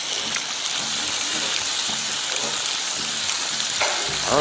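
Herb pork belly slices, scallions and garlic sizzling steadily on a hot stone griddle plate, with scattered light crackles. A short hum comes near the end.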